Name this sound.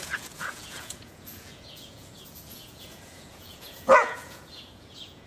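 dog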